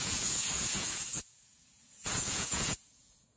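Compressed-air blow gun blasting air through a K6A fuel injector to dislodge clogs: a loud hiss that cuts off abruptly about a second in, then one more short blast of under a second.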